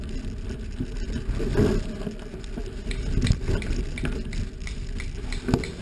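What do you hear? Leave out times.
Rumble and irregular knocks and rattles of a camera moving over dirt and leaf litter.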